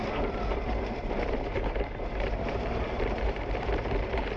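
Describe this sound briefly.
Vekoma mine train roller coaster running along its steel track, heard from on board: a steady rumble and clatter of the wheels.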